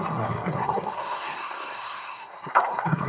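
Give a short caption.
Scuba diver's breathing through a regulator underwater.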